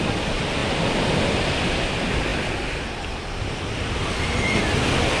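Small sea waves washing onto a pebble beach: a steady wash that swells slightly a couple of times, with some wind on the microphone.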